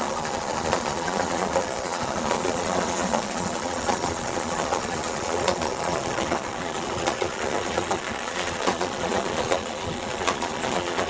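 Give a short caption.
Narrow-gauge steam train on the move, heard from a carriage window: the coaches rattle and clatter steadily over the track as the Double Fairlie steam locomotive works the train uphill.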